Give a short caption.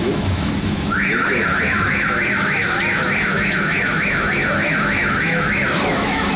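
Steady heavy rain.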